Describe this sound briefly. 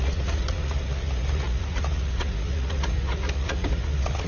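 A steady low rumble throughout, with scattered clicks and rattles as a wiring harness and plastic dashboard trim are handled behind the dash.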